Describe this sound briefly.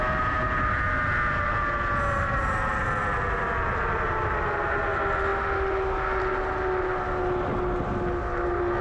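Nanrobot LS7+ electric scooter's hub motors whining while riding at speed.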